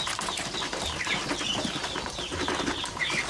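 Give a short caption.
A flock of young Muscovy ducks feeding: rapid clicking of many bills pecking at dry feed, with high peeping calls throughout.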